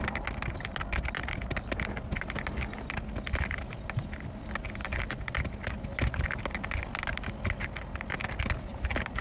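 Computer keyboard typing: a rapid, dense run of key clicks.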